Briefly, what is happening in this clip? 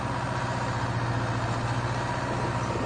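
John Deere tractor's diesel engine running steadily under load while towing another tractor, heard from inside its cab.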